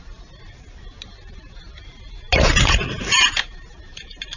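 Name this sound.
metal clinking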